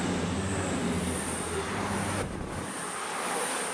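CrossCountry Voyager diesel train passing through at speed: a steady rush of wheels on rail and air over a low engine hum. The hum drops away about two and a half seconds in, leaving the rush as the last coach goes by.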